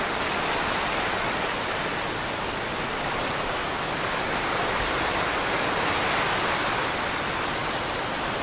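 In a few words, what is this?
ocean waves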